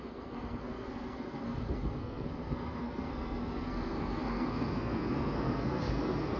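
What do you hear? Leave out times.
A DB class 650 Regio-Shuttle diesel railcar pulling away and accelerating past at close range.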